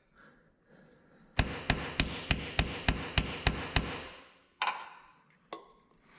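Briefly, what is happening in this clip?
A hammer gently tapping a 30 mm socket used as a seal driver, pressing a new oil sight glass into its bore in the engine case.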